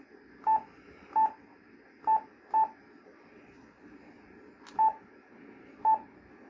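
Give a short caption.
Yaesu HF transceiver's key-press beeps: nine short identical beeps at uneven intervals as its front-panel buttons are pressed, over faint steady hiss.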